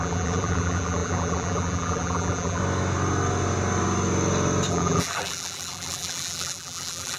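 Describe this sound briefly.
A motor-driven machine hums steadily.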